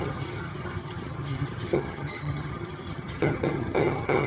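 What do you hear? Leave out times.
Heavy cleaver chopping braised goose on a thick wooden chopping block: a quick run of five sharp chops, a pause with one light chop.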